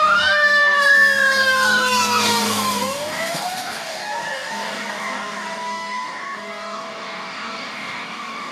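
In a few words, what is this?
fire engine siren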